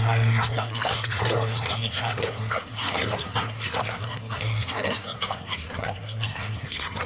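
Scattered short animal calls, a string of brief chirping cries, over a steady low hum.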